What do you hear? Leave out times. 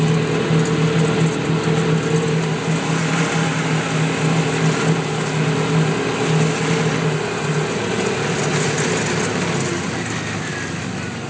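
Off-road vehicle engine running at a steady, high speed while driving.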